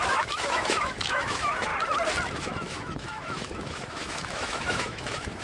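A pack of beagles in full cry, many hounds baying and yelping over one another as they hunt a scent line, with no pause.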